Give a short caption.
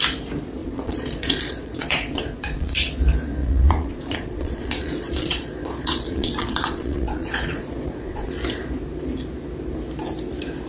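Large mass of slime, some of it studded with foam beads, squeezed and folded by hand.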